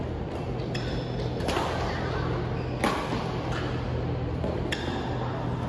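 Badminton rally: three sharp racket strikes on a shuttlecock, about two seconds apart, the middle one the loudest, over a steady low hum in a large hall.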